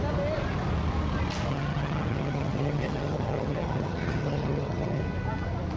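Several people talking over a loud, steady low rumble of an idling motor vehicle engine, with one sharp click about one and a half seconds in.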